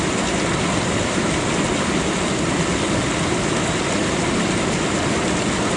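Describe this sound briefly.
Waterfall: a steady, dense rush of falling water, unchanging throughout.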